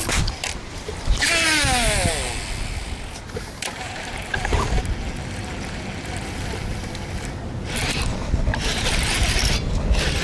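Handling noises from a fishing rod and reel on a small boat over a steady hiss of wind and water, with a falling gliding sound a second or two in and one sharp click about three and a half seconds in.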